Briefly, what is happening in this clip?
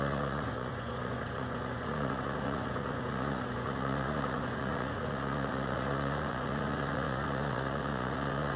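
Bolens 21-inch push mower's small four-stroke engine running at a steady, fairly high speed with slight rises and falls. It is still surging, which turns out to come from a crack in the air intake.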